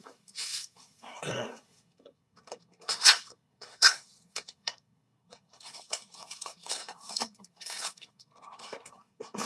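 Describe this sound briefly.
A Panini Revolution basketball card box being opened and its foil packs handled and torn open: irregular crinkling, rustling and tearing of wrappers and cardboard, in short bursts with brief pauses.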